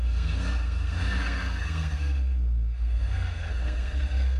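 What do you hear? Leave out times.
Dune buggy engine running as it drives across sand, under a heavy low rumble.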